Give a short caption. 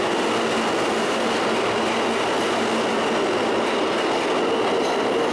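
R160 subway train pulling into an underground station and running along the platform.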